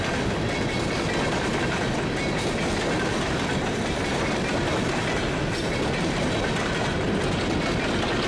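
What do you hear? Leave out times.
Freight train of coal cars rolling past: a steady rumble and rattle of steel wheels on the rails, with the clickety-clack of the cars' wheels crossing rail joints.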